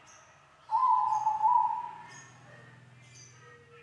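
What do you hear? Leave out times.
White zebra dove (perkutut) cooing.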